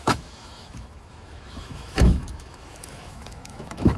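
A short click about a third of a second in, then a 2017 Honda Pilot's rear side door swung shut with one heavy thud about two seconds in.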